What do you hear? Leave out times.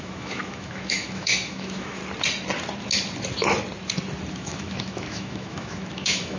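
Cats and kittens chewing and biting into roast chicken.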